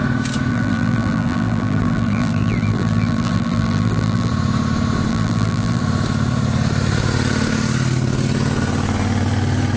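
Motorcycle engine running steadily at low revs as a cruiser-style lead motorcycle rides slowly past, a continuous low drone.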